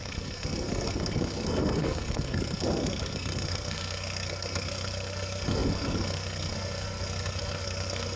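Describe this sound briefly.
Allis-Chalmers WD tractor's four-cylinder engine running steadily while the tractor works a box scraper through the feed-lot mud, with wind gusting on the microphone now and then.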